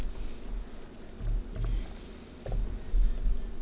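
A few faint computer keyboard keystrokes as a date is typed into a form field, clustered around the middle.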